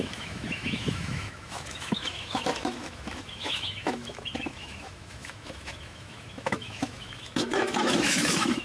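A wooden spoon knocks and scrapes against a steel bowl and a clay grinding bowl as boiled greens are scooped across: scattered single knocks, then a busier clatter of scraping near the end.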